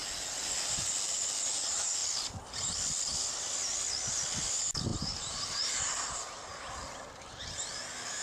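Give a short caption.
Team Associated B4.1 electric RC buggy driving: a high-pitched whine from its electric motor and gears that rises and falls as the throttle comes on and off, with tyre noise and a few sharp knocks as it bumps and crashes.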